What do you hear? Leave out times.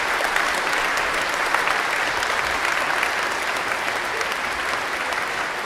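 Audience applauding steadily, with dense clapping that runs without a break.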